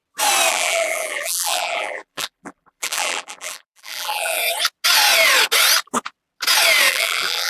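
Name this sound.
power drill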